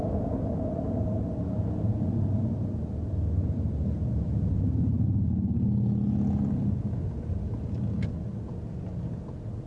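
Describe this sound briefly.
Car driving, heard from inside the cabin.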